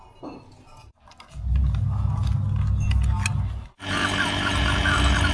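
Light clicks and clinks of tools and fittings being handled. About three and a half seconds in, after a cut, an electric refrigeration vacuum pump is heard running with a steady, dense mechanical rattle.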